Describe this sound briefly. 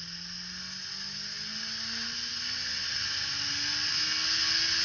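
Suzuki GSX-R1000 K5's inline-four engine at speed on track.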